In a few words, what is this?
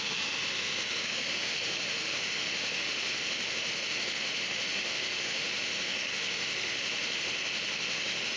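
model steam engine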